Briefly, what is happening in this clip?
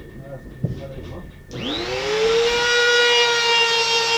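Compact trim router handled with a few light knocks and a thump.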